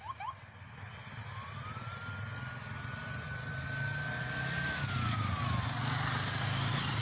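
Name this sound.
siren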